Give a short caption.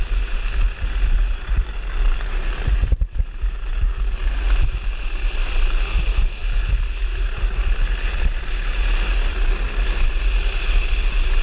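Wind buffeting the microphone of a fast-moving drift trike, over the steady rolling and sliding of its wheels on asphalt during a downhill run.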